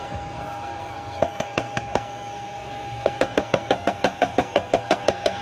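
Minleaf NPS3010W switch-mode bench power supply being knocked: a few separate knocks, then a fast run of about seven knocks a second from a little past halfway to the end. It is being beaten to see whether an intermittent connection is making its output noise jump around.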